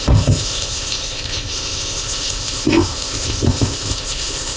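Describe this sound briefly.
Kitchen tap running steadily into a sink while pans are washed by hand, with frequent short clinks and knocks of cookware against the sink and each other.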